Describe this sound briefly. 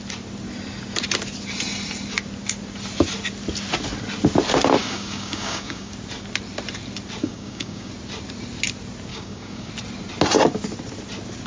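Small plastic clicks and scraping as the inner module of a Fiat 500 flip key fob is pried and worked out of its casing by hand.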